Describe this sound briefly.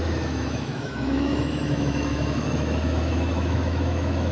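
Caterpillar D6R XL bulldozer's diesel engine running steadily under work.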